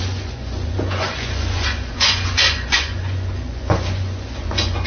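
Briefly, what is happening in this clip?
White metal folding shelf with wire shelf panels being handled and unfolded.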